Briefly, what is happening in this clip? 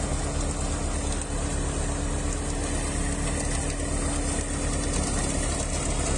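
Tractor-driven multi-crop thresher threshing paddy: the tractor engine and the spinning thresher drum run at a steady pace, with a constant hum and a high hiss.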